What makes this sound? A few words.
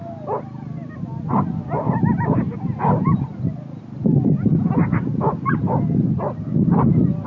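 dog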